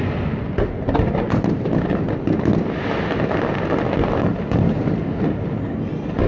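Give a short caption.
A large fireworks display.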